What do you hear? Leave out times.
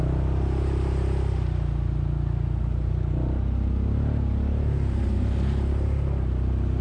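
Honda ATV engine running as the quad rides along, a steady low drone that shifts a little in pitch as the throttle changes.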